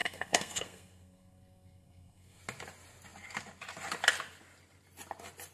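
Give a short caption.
A plastic soap refill pouch rustling and crinkling as it is handled, with scattered sharp clicks and snips of scissors cutting it open.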